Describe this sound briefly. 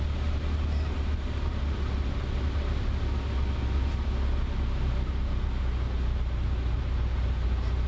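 Cessna 150D's Continental O-200 four-cylinder engine and propeller droning steadily, heard inside the cockpit, on final approach to land.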